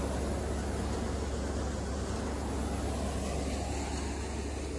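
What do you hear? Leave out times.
Tractor-driven thresher running steadily while threshing mustard.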